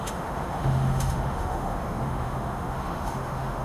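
Steady workshop background noise with a low hum that comes in about a second in, and a few faint light clicks as a steel sliding caliper is handled against a square steel bar.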